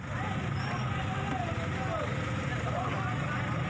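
A vehicle engine running steadily under the overlapping voices of several people talking and calling out.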